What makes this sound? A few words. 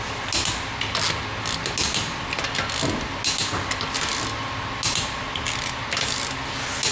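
ratchet wrench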